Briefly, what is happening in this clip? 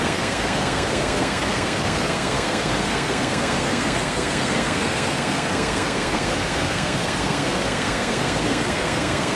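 Waterfall rushing into a rocky pool: a steady, even roar of falling water. A few faint high chirps come through it now and then.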